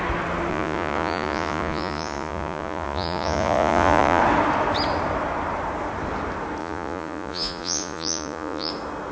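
A small bird chirping: short rising calls a few times, then four in quick succession near the end. Under it runs a steady outdoor rushing noise that swells for a couple of seconds about three and a half seconds in.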